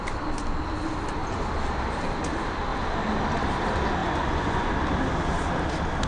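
Steady rushing, rumbling noise with no clear rhythm, typical of wind buffeting a camera microphone.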